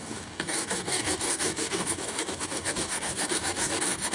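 A small hand brush scrubbing the high-density polyethylene hull of a plastic canoe in rapid back-and-forth strokes, several a second, starting about half a second in. The brush is scraping oxide and loose material off the plastic to prepare it for welding.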